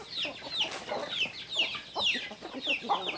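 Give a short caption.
A flock of free-range domestic chickens clucking while feeding, over a steady run of many short, high, falling chirps.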